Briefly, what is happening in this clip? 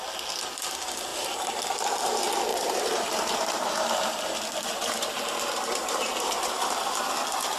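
N gauge model tank locomotive running along the track, its small electric motor whirring and its wheels clicking over the rail joints.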